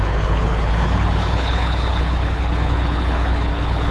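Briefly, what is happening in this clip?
Tractor engine running steadily under way, heard from inside the cab.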